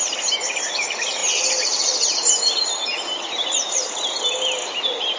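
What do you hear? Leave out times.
A faint chorus of several songbirds singing at once, with overlapping chirps, trills and rapid runs of repeated high notes.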